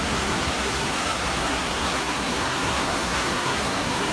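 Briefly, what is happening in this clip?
Mountain stream running over rocks in small cascades: a steady rush of water.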